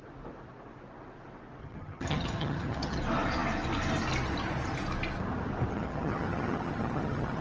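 Tap water running into a plastic cup, starting abruptly about two seconds in and running steadily.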